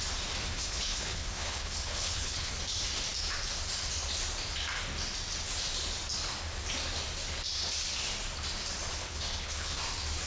Unnamed Road, Crickhowell, UK - Inside the cave
Leaving a Sony PCM-A10 and some LOM MikroUSI's in a cave in the Brecon Beacons.
Cymru / Wales, United Kingdom, 6 August 2020, ~11:00